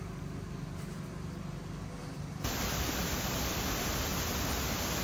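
A steady low rush with a faint hum, then, about two and a half seconds in, the louder even rushing of a waterfall pouring over a rock ledge.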